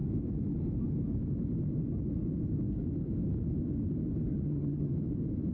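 Jet airliner cabin noise in flight shortly after takeoff: a loud, steady, even rumble of engines and airflow heard from inside the passenger cabin.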